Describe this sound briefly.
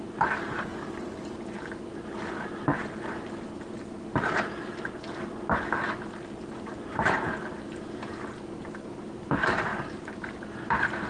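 Chicken thigh pieces being stirred and tossed in a wet buffalo-sauce marinade with a slotted spoon in a plastic bowl.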